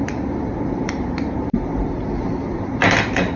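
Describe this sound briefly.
Small clicks and handling noises of objects on a tabletop over a low steady background.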